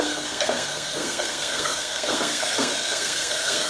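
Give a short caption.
Chopped vegetables sizzling as they fry in oil in an aluminium pressure cooker, stirred with a wooden spatula.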